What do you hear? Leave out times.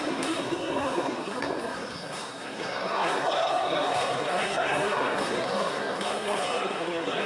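Table tennis balls clicking off bats and tables in quick, irregular rallies at several tables at once, with echo in a sports hall and voices talking in the background.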